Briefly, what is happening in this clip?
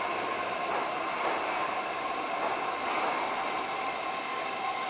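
Metro train of 81-723.1 cars pulling in along the platform and braking, with wheels knocking over rail joints. A whine from the traction drive runs under the wheel noise and slides down in pitch as the train slows. The whole sound fades as the train comes to a stop.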